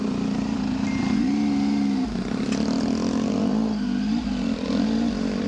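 Motorcycle engine running under way, its pitch rising and falling a few times with the throttle, with wind rumbling on the microphone.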